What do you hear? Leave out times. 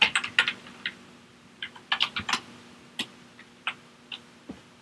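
Typing on a computer keyboard: quick runs of keystrokes broken by short pauses.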